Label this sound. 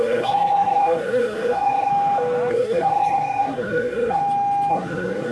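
level crossing alarm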